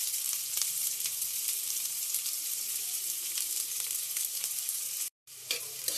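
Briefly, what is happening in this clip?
Onions sizzling in hot mustard oil in a karahi, a steady hiss with frequent small crackles.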